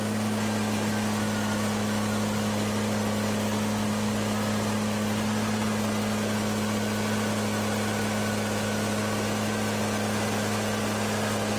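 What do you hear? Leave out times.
Dodge Ram monster mud truck's engine held hard at a constant pitch as the truck churns in a mud bog, a loud steady drone with a faint wavering whine above it.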